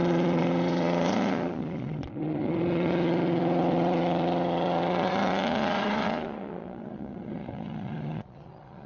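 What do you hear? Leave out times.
Ford Mustang GT's 5.0 V8 through long-tube headers, high-flow cats, an H-pipe and a Corsa Track axle-back, very loud and aggressive. It is revved in place, rising and falling several times.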